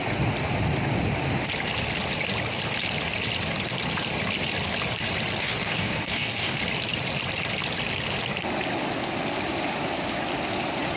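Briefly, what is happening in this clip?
Steady rushing of a rocky mountain stream cascading over boulders.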